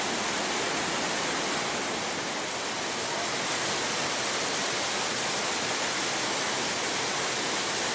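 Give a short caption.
Trümmelbach Falls, a glacial meltwater waterfall plunging through a narrow rock gorge, pouring in a dense, steady rush of white water.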